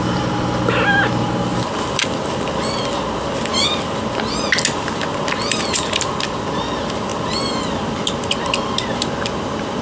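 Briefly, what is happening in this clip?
Week-old kittens mewing in short, high, arching cries while being syringe-fed milk.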